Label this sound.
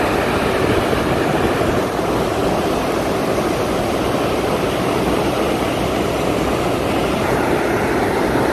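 rushing water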